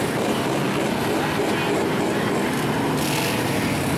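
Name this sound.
vehicle engine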